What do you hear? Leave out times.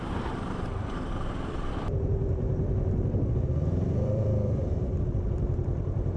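Motorcycle riding sound: wind rush over the engine of a Kawasaki Ninja 650 parallel-twin sportbike.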